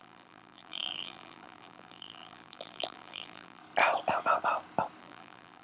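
Whispering into an ear, close to the microphone: a brief hiss of whispered words about half a second in, then a louder run of short whispered syllables around three and a half to four and a half seconds in.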